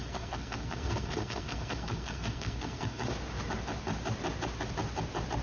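Felting needle stabbing rapidly into a ball of white wool, a faint, even run of soft ticks at about six a second. The needle is audible because the wool is becoming dense as it felts.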